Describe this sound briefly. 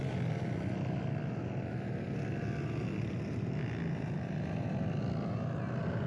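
Quad bike (ATV) engines running steadily.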